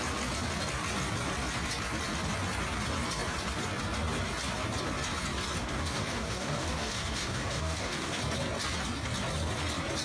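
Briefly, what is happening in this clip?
Belarus tractor engine running under load while driving a Kyrgyzstan pick-up square baler, which clatters as its pickup tines and plunger pack hay into bales, with repeated low thuds from the pressing.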